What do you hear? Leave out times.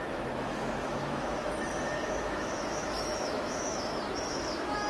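Steady outdoor town ambience: a dense wash of traffic noise and many voices.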